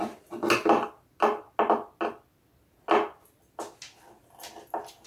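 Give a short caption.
Indistinct talking in short stretches, with a few light wooden knocks as a dresser drawer is handled.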